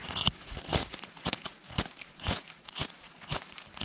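Ferro rod (fire-starting "flint") being scraped hard with a metal striker over dry paperbark tinder: repeated sharp rasping scrapes, about two a second, as it is struck to throw sparks.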